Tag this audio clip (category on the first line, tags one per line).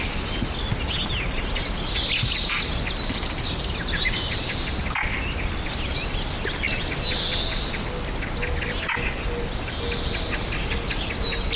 Sound effects > Animals
BIRDSONG
FROGS
LAKE
NATURE
WILDLIFE